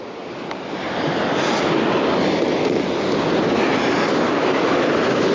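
Ocean surf washing onto the beach, a steady rushing that swells up over the first second or so.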